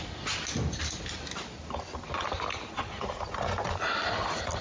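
Clicks, knocks and rattles of a plastic motorcycle side cover and its fastener being handled and worked into place, with a quick run of clicks about halfway through, a short scrape near the end and a sharp click just before it ends.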